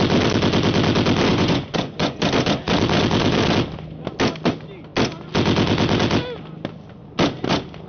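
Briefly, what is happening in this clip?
Automatic gunfire at very close range, fired in long sustained bursts.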